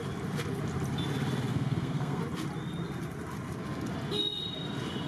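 Steady roadside traffic rumble with several short, high vehicle-horn toots, over battered fritters sizzling in a large kadai of deep-frying oil.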